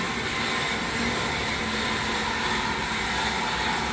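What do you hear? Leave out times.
Steady machine running noise, an even mechanical whir with a faint tone that drifts slightly lower over the stretch.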